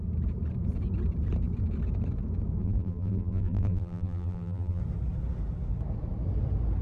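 Steady low rumble of road and engine noise inside the cabin of a moving van.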